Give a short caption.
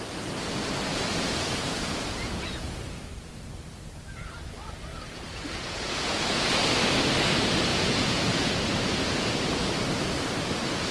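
Surf breaking on a sandy beach.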